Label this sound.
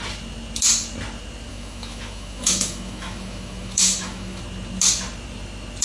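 scissors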